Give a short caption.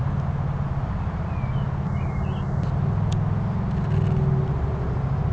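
Small motorbike engine running as it rides along, getting gradually louder as it comes closer.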